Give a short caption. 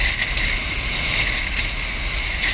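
Skis scraping and sliding over groomed snow during a downhill run, with wind rumbling on the microphone.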